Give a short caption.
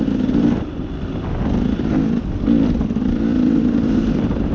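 A vehicle engine running under way with its revs rising and falling, over steady wind and road noise and scattered knocks and rattles.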